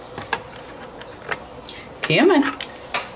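Small wooden alphabet rubber stamps clicking and knocking against one another and the metal tin as letters are picked out, a scatter of light, separate clicks. A short bit of voice comes about two seconds in, louder than the clicks.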